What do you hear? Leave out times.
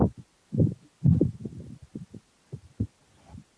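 Scattered dull thumps and knocks over a faint low hum, picked up by an open microphone on a video call.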